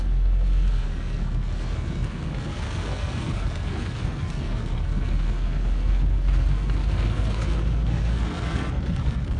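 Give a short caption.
Torrential rain pouring onto a vehicle's windshield and body, heard from inside, over the steady low rumble of the moving vehicle.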